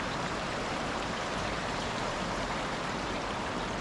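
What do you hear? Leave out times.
Shallow river water rushing over stones and around a boulder close by, a steady, loud rush.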